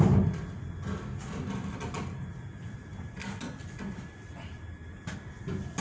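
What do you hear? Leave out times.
Steel-tube frame of a chair trolley knocking and scraping as it is lifted and handled.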